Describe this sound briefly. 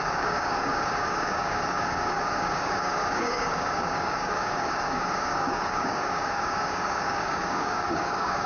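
Steady running noise of a Mugunghwa-ho passenger coach heard from inside its rear car, with a few scattered clicks of the wheels over rail joints.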